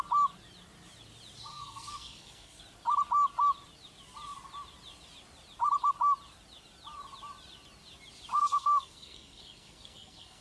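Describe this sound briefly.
Zebra dove cooing.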